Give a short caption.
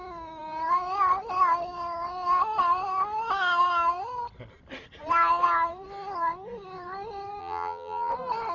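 Domestic cat meowing loudly in long, drawn-out calls that waver up and down in pitch.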